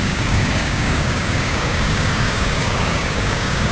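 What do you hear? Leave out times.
Steady outdoor noise with wind buffeting the microphone: an irregular low rumble under an even rushing hiss.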